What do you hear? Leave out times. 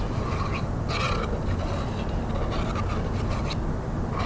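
Adhesive being run along the edges of a paper box.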